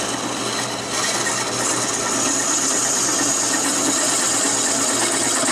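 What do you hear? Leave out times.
Wood lathe spinning a wooden handle blank while a hand-held turning tool cuts along it: a loud, steady scraping hiss of the cut over the lathe's hum.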